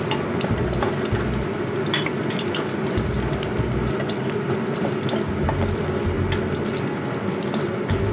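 Hot oil sizzling steadily in a wok, with many small irregular pops and crackles, as small chopped pieces fry and are stirred with a spatula.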